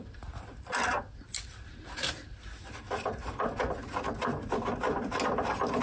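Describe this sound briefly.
Metal tool handling: a box spanner, turned with grips, clicking and scraping on a boiler's temperature sensor (thermistor) as it is worked loose from its pocket. Irregular clicks and scrapes.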